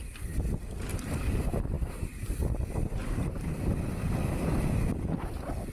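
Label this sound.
mountain bike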